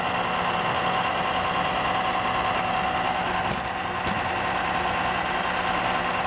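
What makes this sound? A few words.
fluid pump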